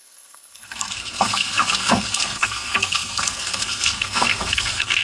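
Choppy lake water lapping and splashing against a canoe's hull close to the microphone, in quick irregular slaps over a low wind rumble. It starts suddenly about a second in and stops just before the end.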